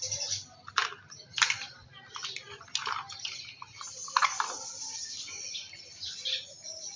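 Close-up eating sounds of boiled green mussels being handled: about half a dozen sharp clicks and cracks as the shells knock together and are pried apart, with soft mouth sounds of eating between them. A steady high-pitched insect drone runs behind.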